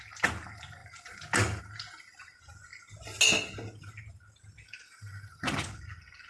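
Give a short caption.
Small whole vegetables frying in hot oil in a steel pan: the oil crackles and spits in scattered sharp pops.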